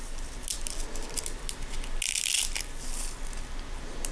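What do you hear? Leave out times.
Dry vermicelli pasta snapping as it is broken by hand into small pieces.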